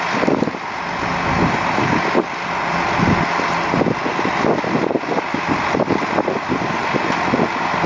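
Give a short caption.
Diesel engines of heavy earthmoving machines (dump truck and bulldozer) running, with frequent clanks and knocks.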